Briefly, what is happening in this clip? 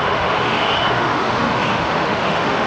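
Diesel-electric locomotive of a Bangladesh Railway passenger train approaching from a distance, its engine running steadily under a constant rushing noise.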